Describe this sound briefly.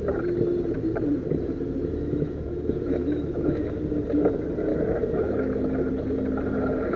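A 4x4's engine and drivetrain running at low speed, heard from inside the cab: a steady low drone whose pitch shifts up and down, with a few faint knocks as the vehicle goes over the rough lane.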